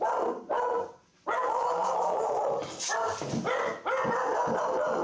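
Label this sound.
dog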